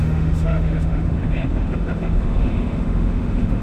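Road vehicle driving along a paved mountain road: steady engine and road rumble, with a low engine hum that drops away about one and a half seconds in.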